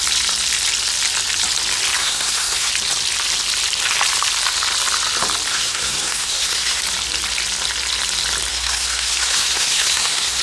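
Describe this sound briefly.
Breaded fish fingers deep-frying in hot oil: a steady sizzle thick with fine crackling.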